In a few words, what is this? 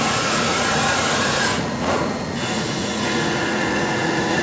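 CNC milling machine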